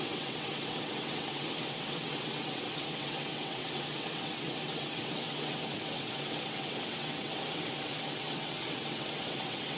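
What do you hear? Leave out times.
Plastic granulator (PET bottle crusher) running steadily and loudly, chopping green PET bottles into flakes, with a steady motor hum under the grinding noise.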